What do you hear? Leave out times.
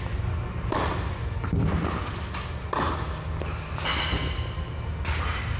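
Tennis serves in an indoor court hall.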